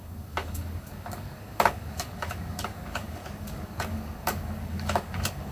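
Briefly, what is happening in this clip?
Small cross-head screwdriver undoing a bottom-case screw on an Asus Vivobook M513U laptop.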